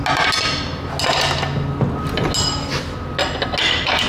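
Metal wrench clicking and clinking in several short bursts as the nuts holding an outboard's lower unit onto its studs are backed off.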